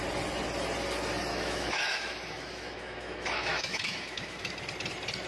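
Freshly overhauled Isuzu 4BE1 four-cylinder diesel engine being started for its test run: the starter cranks it and it catches, and from about halfway through it runs with a rapid, even diesel clatter.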